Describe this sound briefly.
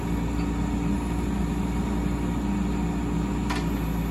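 Doosan DX10Z micro excavator's diesel engine running steadily while the boom and bucket are worked, with two brief dips in the engine note. A couple of sharp clicks.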